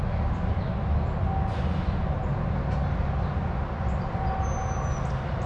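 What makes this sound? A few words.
outdoor ambience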